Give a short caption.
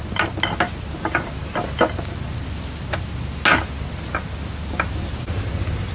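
Light clinks and knocks of kitchen utensils and cookware, about fifteen scattered irregularly.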